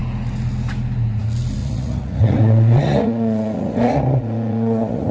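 2007 Chrysler 300C's 5.7-litre Hemi V8 exhausting through a Flowmaster 40 Series muffler with the rear resonators cut off and 4-inch tips: idling steadily, then revved twice, about two and a half seconds in and again near four seconds, each rev climbing and dropping back to idle.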